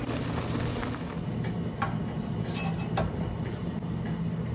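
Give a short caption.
Soup simmering and bubbling in a pot.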